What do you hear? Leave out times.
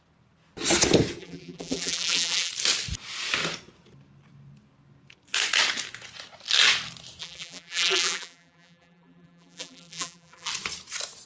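Cardboard packaging being opened and handled by hand: tape on the box being cut.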